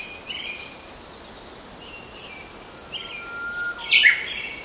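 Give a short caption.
Birds chirping in short groups of quick repeated notes over a steady hiss.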